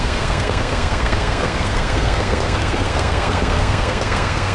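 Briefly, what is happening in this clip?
Light rain falling steadily in woods: an even patter with scattered individual drops ticking.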